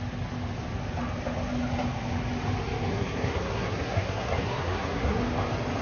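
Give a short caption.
Steady low rumble of a large warehouse store's background noise, with a faint hum that comes and goes.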